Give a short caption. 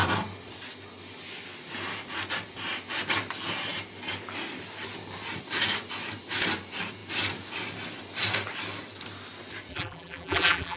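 Irregular scraping and scratching strokes of a sewing-needle circle-cutting jig being worked around a 0.8 mm Sunmica laminate sheet, scoring out a round disc.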